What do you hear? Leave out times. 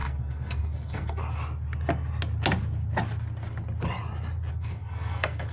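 Clicks, knocks and rubbing as a black cold-air-intake tube and its rubber coupler are pushed and worked into place by hand in an engine bay.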